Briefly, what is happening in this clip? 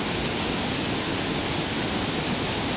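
Steady rush of large whitewater rapids in a river running at very high water, over 11,000 cfs.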